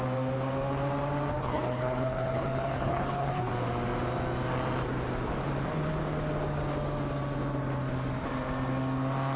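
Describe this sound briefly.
Yamaha MT-09 SP's three-cylinder engine through an Arrow full exhaust system, ridden under load: the engine note rises and falls with throttle.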